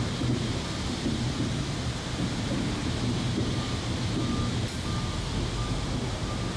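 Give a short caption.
Double-stack intermodal well cars loaded with shipping containers rolling past close by: a steady, loud rush and rumble of steel wheels on the rails.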